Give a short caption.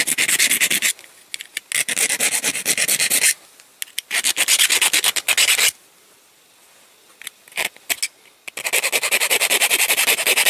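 A small hand file rasping back and forth across the mushroomed end of a die-cast toy's metal axle, to file off the axle head so the wheel can come off.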